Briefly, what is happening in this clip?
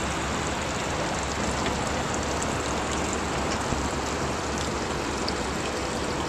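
Steady hiss throughout.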